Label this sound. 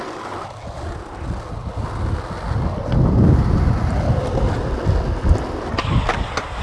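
skateboard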